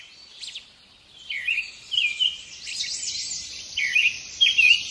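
Birds chirping: short sweeping calls that come more often from about one and a half seconds in, over a steady high hiss.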